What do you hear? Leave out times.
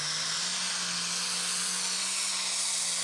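Case IH Magnum Limited Pro Stock pulling tractor's turbocharged diesel at full throttle under load, pulling the sled, with a high turbo whistle over the engine.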